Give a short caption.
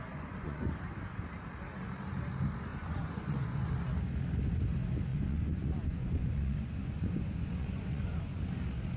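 Propeller aircraft engines droning steadily overhead.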